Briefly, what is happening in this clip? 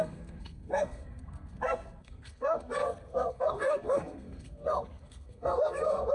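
Loose street dogs barking, a string of short sharp barks coming in irregular volleys.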